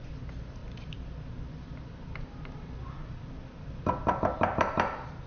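Low steady kitchen hum with a few faint ticks. About three and a half seconds in comes a quick run of knocks, clinks and scrapes as a silicone spatula and a cup work against a glass mixing bowl.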